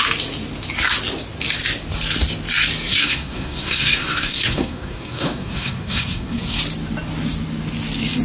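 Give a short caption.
Wooden spatula mixing diced raw chicken breast, cooked rice and black pepper in a glass bowl.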